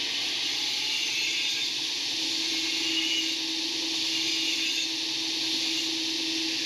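2x72-inch belt sander running while the end of a stainless steel tube is held against the belt to deburr it: a steady grinding hiss, with a low steady hum joining in about two and a half seconds in.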